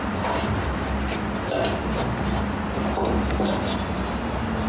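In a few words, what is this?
wire connector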